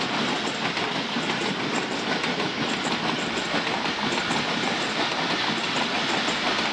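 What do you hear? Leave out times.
PHA-20 diesel locomotive sounding its horn as it approaches.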